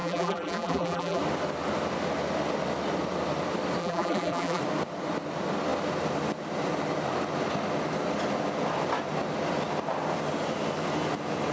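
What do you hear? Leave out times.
Liebherr R 944 C crawler excavator working in demolition rubble: its diesel engine and hydraulics run loud and steady, with metallic clanking and occasional knocks from the bucket in the debris.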